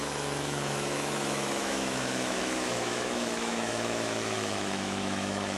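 Pulling truck's diesel engine running flat out under full load as it drags the weight-transfer sled. Its note wavers about one and a half seconds in and climbs a little near the end.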